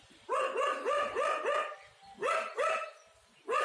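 Bursts of quick, high yipping calls, about five short notes a second, with short gaps between the bursts.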